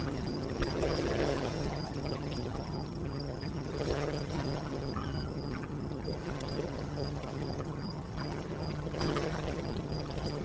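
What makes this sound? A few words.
water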